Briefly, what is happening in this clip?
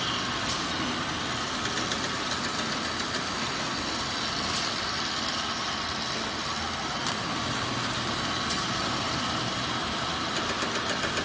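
Steady running noise of an automatic snack-bar production and flow-packing line: conveyor belts and packing machinery running together.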